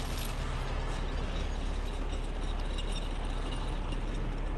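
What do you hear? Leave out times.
Heavy steel tow chains clinking and rattling as they are dragged and hung up in a tow truck's chain compartment, over a truck engine idling steadily.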